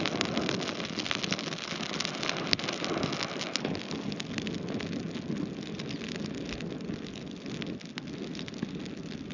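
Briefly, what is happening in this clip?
Small campfire of dry sticks crackling close up: a steady hiss with a dense patter of small pops.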